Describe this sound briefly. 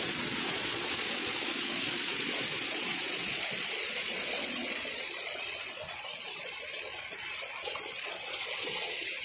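Waterfall pouring over rock.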